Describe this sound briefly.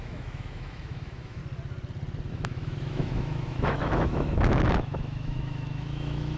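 Honda motorcycle engine running under way.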